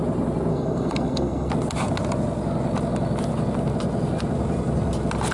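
Car engine and road noise heard from inside the cabin while driving slowly: a steady low hum, with a few light, sharp clicks scattered through it.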